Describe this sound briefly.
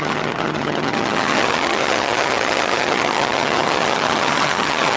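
Loud, steady rush of wind over the microphone in the slipstream at the open door of a small propeller jump plane, mixed with the plane's engine and propeller noise.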